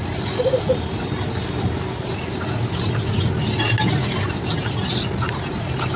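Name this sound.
spoon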